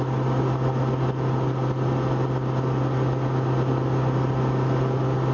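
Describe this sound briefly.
Steady in-cabin drone of a Cessna 162 Skycatcher's piston engine and propeller in cruise flight, a constant low hum with no change in pitch.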